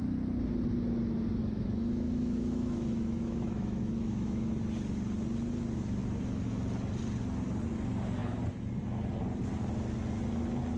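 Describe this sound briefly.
ATV engine running at a steady speed while the quad rides along a muddy trail, its pitch easing off briefly a couple of times.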